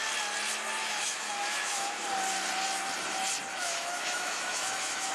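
Turbocharged diesel engine of an International light super stock pulling tractor running flat out under full load as it drags the weight sled, with a steady whine held over the engine noise.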